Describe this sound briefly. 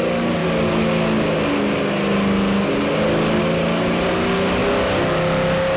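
A carbureted Ford 347 cubic-inch small-block stroker V8 running on an engine dyno. It idles steadily at about a thousand rpm.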